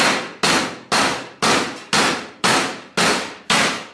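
Hammer blows driving a chisel into the sheet-steel seam of a Sentry safe: eight evenly spaced metallic strikes, about two a second, each ringing briefly.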